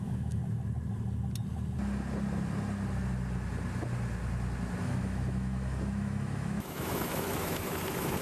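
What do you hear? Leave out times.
Small boat engines running underway with wind on the microphone.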